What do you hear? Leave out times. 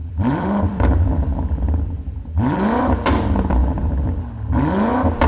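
BMW F90 M5's 4.4-litre twin-turbo V8 revving through an Eisenmann stainless steel cat-back exhaust, first with its exhaust flaps closed: three quick throttle blips, each rising and falling in pitch.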